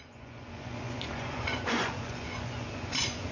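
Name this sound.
hammer on anvil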